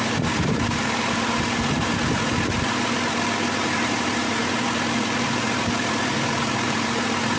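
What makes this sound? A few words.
hum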